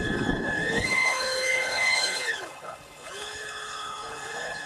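High whine of a Multiplex Twister radio-controlled model jet in flight. The whine climbs in pitch about a second in, falls away sharply about two and a half seconds in, then steadies again.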